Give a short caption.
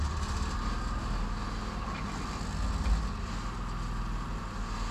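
Engine of a homemade backhoe running steadily while the boom and bucket dig, with a steady high whine over the engine sound. The engine swells a little now and then as the hydraulics take load.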